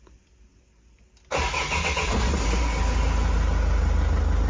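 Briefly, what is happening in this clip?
A few faint clicks.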